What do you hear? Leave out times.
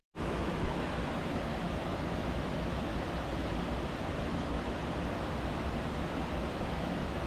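Steady rush of a man-made waterfall, heard from behind the falling water.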